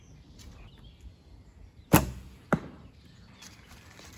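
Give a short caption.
Arrows clatter in a hip quiver as one is drawn out.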